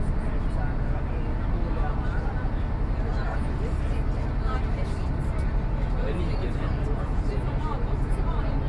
Oslo, Boat 91, Aker brygge to Dronningen
Norway, Oslo, boat, sea, binaural